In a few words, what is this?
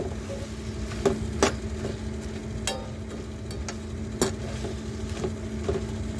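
stirring spoon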